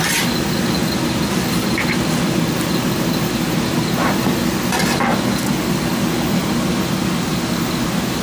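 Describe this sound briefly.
Steady kitchen hum and hiss, with a few sharp clicks and knocks as toasts are handled and a knife cuts through one onto a plastic cutting board.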